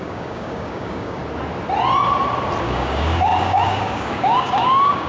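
Police car siren giving short rising whoops: one longer whoop about one and a half seconds in, then two quick pairs of chirps, over a low traffic rumble.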